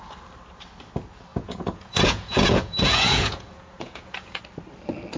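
Cordless drill running in three short bursts, one right after another a little after one and a half seconds in, backing out the screws that hold an access panel. Small clicks and handling knocks around them.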